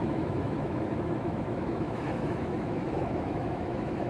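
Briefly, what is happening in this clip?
A car driving at highway speed: a steady hum of tyres on the road and the engine running.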